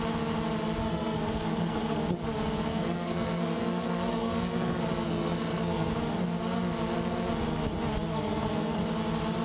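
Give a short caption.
Multirotor drone's motors and propellers buzzing steadily, heard from the camera on board, with brief dips in pitch a few times.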